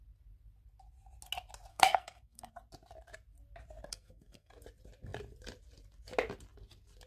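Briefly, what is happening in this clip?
Clear green slime handled in the hands: scattered sticky clicks, crackles and soft pops as it is pulled out of its plastic tub and squeezed.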